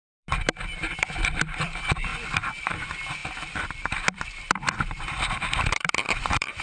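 Inside a Cessna's cabin as it ditches at sea: a loud, dense rush and splash of sea water pouring in, with many sharp knocks and rattles as the cabin jolts. It starts suddenly about half a second in and cuts off just before the end.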